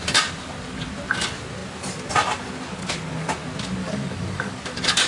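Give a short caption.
A pestle grinding and scraping in a stone mortar (cobek), with irregular clacks of the pestle against the stone as tomato and chili are crushed into sambal.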